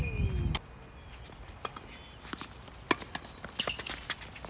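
Tennis doubles rally on a hard court: sharp pops of racquets striking the ball, a few seconds apart, with footsteps on the court. A low rumble cuts off suddenly under a second in.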